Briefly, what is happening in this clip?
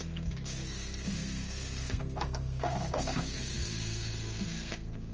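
Hypertherm Powermax 30 XP plasma cutter cutting steel.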